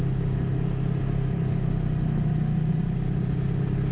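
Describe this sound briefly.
Polaris RZR 1000 XP side-by-side's engine running steadily as the machine is driven, its pitch shifting up and down with the throttle.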